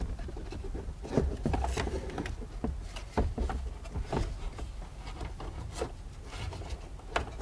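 Irregular light clicks, taps and rubbing of hard plastic dashboard parts being handled and worked back into place around the Mazda MX-5's gauge cluster and infotainment screen.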